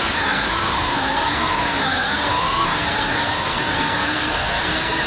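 Tiny whoop FPV quadcopter's motors and propellers whining loudly, the pitch wavering up and down together as the throttle changes.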